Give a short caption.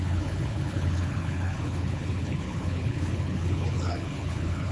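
A steady low hum runs under faint talking.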